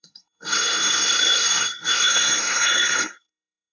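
A size 24 ES-M22430 stepper motor with a 2.5 inch pulley, driven by a KStep at its resonant speed of about 106 full steps per second with active damping off, running with a harsh resonant buzz. It runs about 1.3 s, breaks briefly about 2 s in, then runs again for about 1.3 s. The undamped resonance shakes the shaft by about plus or minus seven encoder counts. Two faint mouse clicks come just before it starts.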